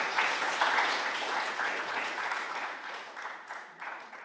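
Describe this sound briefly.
Church congregation applauding.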